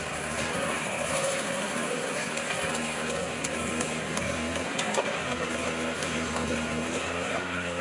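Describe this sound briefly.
Caterpillar tracked excavator's diesel engine running, its pitch rising and falling with the load as it digs and loads a dump truck. Occasional sharp knocks.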